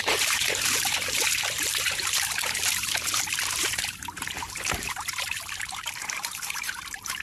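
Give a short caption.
Water trickling and splashing, with many small clicks, in two long spells.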